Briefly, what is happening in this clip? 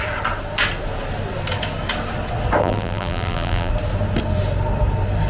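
Steady low rumble of the oven's gas burner flame, with scattered knocks and scrapes of a wooden bread peel against the oven floor as baked flatbread loaves are lifted out.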